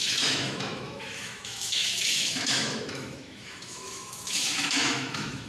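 Peafowl's fanned train and wings shaking in courtship display, giving a rustling swish that swells and fades about three times.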